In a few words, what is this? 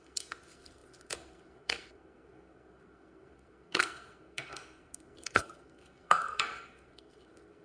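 slime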